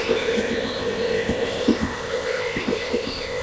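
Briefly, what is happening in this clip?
A JR West commuter electric train running past close by: the rumble and clack of its wheels with a steady whining tone.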